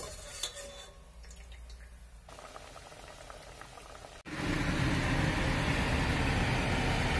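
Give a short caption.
Squares of chisulin dough deep-frying in hot oil in a steel pot.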